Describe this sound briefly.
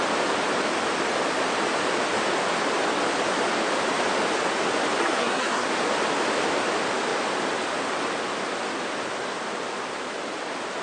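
Water rushing over boulders in a fast, rocky river's rapids.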